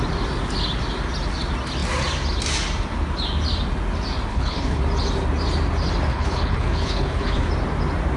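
A bird chirping over and over, short high notes about two a second, over a low steady rumble.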